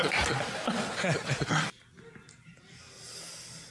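A man chuckling and speaking, cut off abruptly about one and a half seconds in. Then only faint handling noise.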